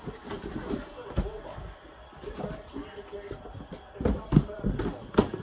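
Cardboard shoeboxes being handled: a string of light knocks, taps and scraping as a shoebox is pulled from a stack and its lid opened, the loudest knocks coming in the second half.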